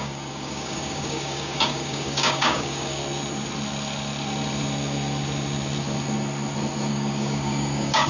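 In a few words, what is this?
spinner robot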